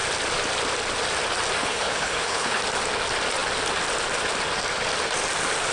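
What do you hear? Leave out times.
Sauce and food sizzling in a hot wok.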